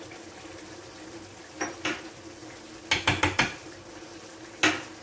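A small ceramic spoon clinking against a clay tagine: two taps, a quick run of four, then two more, over the faint steady simmer of the tagine.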